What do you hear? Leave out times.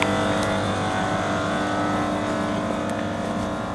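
A steady electrical hum holding several steady tones.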